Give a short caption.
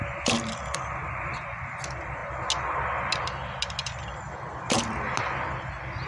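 Recurve bow being shot.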